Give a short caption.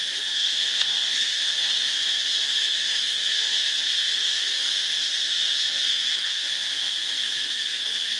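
Steady insect chorus: an unbroken, even high-pitched drone that neither rises nor falls.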